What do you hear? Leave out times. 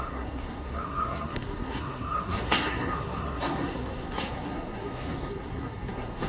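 Outdoor street background with a steady low rumble of traffic, broken by a few sharp clicks and knocks.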